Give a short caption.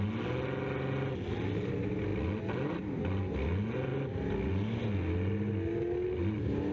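Demolition derby car's engine heard from inside its stripped-out cabin, revving up and down continuously as the car drives and reverses, with a few sharp knocks along the way.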